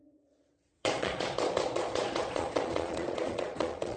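The last violin note dies away. About a second in, an audience starts applauding, and the applause cuts off abruptly near the end.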